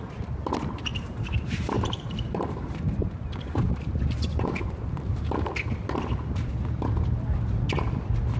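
Tennis balls struck by racquets in a fast net volley exchange: a series of sharp pops, roughly one a second, some louder than others.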